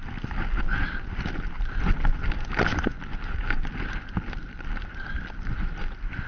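Wind rushing over a body-mounted action camera's microphone as a skier runs through deep powder, with skis and clothing brushing through the snow in many small scuffs and clicks. A sharper knock about three seconds in.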